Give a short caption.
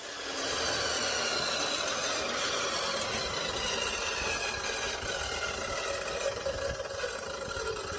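Ingco 355 mm cut-off saw switched on, its motor spinning up and running freely with a steady whine.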